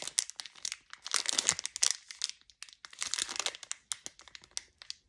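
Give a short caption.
Clear plastic candy wrappers crinkling as they are handled and turned over, in irregular bursts with short pauses.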